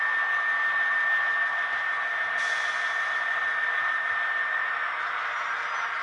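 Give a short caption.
HO-scale model freight train running past.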